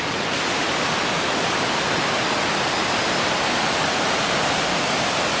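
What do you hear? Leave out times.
Steady rush of flowing water, an even hiss that holds without a break.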